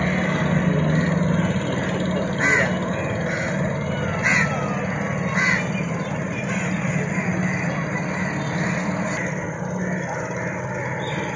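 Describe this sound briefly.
Outdoor ambience with birds calling repeatedly over steady background noise.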